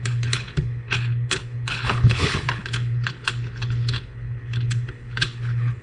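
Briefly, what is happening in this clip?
Irregular small metallic clicks and taps as a wire's ring connector and a wing-nut marine terminal are handled and fitted onto a battery's positive post.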